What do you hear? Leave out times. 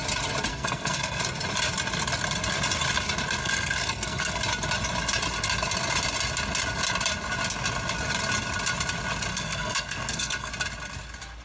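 A small sedan creeping along on a tilted, damaged rear wheel. Steady road and engine rumble runs under a dense, continuous clatter and a steady whine.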